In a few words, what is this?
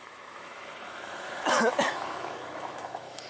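cough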